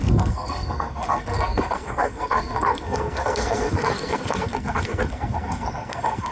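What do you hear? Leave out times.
Greater Swiss Mountain Dog panting quickly and rhythmically while trotting along a trail.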